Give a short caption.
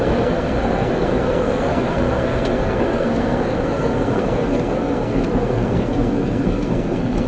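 Steady road and engine noise of a moving car heard from inside the cabin.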